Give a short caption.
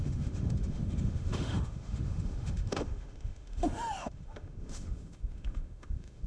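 Wind on the microphone and the rumble of a mountain bike rolling over the trail.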